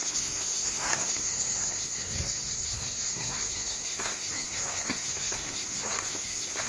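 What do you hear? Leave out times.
Steady high-pitched insect chorus with a fine, fast pulsing texture, with a few soft low thumps underneath.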